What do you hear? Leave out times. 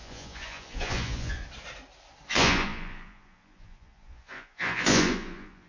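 Two latex balloons bursting under a person standing on them.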